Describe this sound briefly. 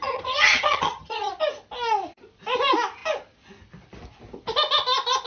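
A baby laughing in repeated high-pitched bursts, ending in a quick run of giggles.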